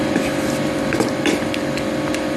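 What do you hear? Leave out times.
Wooden spatula stirring a metal pot of simmering cream sauce, with scattered clicks and knocks against the pot, over a steady humming drone from a kitchen appliance. The sauce is being cooked down until it thickens.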